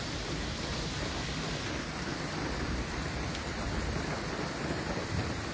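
Heavy rain falling steadily on a flooded street and standing water, an even, unbroken hiss.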